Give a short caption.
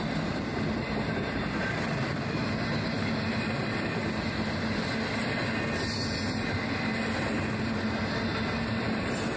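Freight train of empty double-stack intermodal well cars rolling past at steady speed: a steady rumble of steel wheels on rail with a running clatter of wheels over the rail joints.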